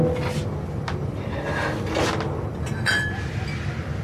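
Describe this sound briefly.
Scattered small clicks and knocks of things being handled and set down on a kitchen counter.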